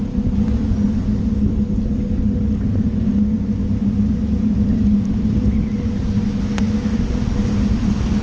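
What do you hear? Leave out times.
Steady rumble of wet-road traffic and wind on a bicycle-mounted camera riding in rain among cars, with a few sharp clicks.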